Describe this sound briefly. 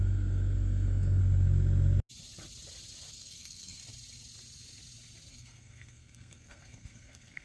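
Outdoor background noise.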